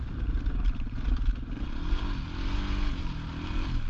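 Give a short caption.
Enduro motorcycle engine running under load and revving up and down as the bike is ridden along a gravel dirt track, heard from on board with wind noise and the clatter of the bike over rough ground.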